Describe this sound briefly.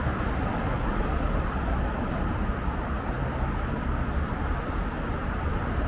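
Steady road traffic noise: a continuous low rumble of passing motor vehicles, with no single event standing out.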